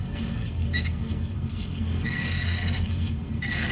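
Garrett Pro Pointer pinpointer beeping in four short bursts of a steady high tone as it is probed through loose dirt, signalling metal close to its tip. The third burst is the longest. A low steady rumble runs underneath.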